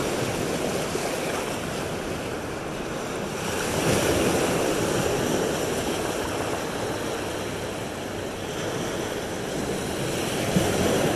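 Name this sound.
waves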